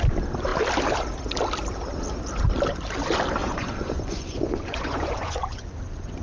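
Shallow creek water sloshing and splashing around a wader-clad angler's legs as he moves to land a hooked trout, with a couple of dull thumps, one just at the start and one about two and a half seconds in.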